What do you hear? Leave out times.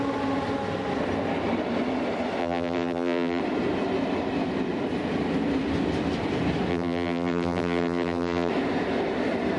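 Freight train of tank wagons rolling past close by: a loud, steady rumble and clatter of steel wheels on the rails.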